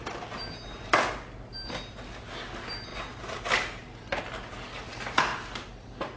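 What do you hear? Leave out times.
Groceries being handled and put away: rustling of cabbage leaves and a scatter of irregular knocks and clicks as items are picked up and set down.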